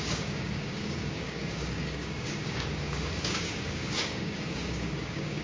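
Short sharp plastic clicks as a cable tie is zipped tight around a tape-wrapped power cable, two near the start and two more about three and a half seconds in, over a steady low machine hum.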